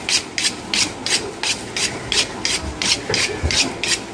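A knife being sharpened against a hand-held sharpening rod: quick, even scraping strokes, about three a second.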